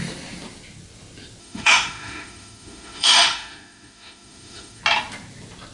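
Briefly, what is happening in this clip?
A metal fork clinking and scraping against a serving platter several times.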